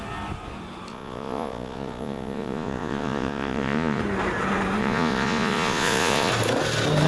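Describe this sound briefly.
Ford Escort rally car's engine running hard as it comes down a gravel stage. It builds in loudness, and its pitch rises and falls with each gear change.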